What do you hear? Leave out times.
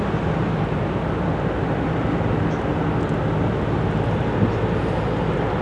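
Low, steady engine drone from a passing container ship and its tug.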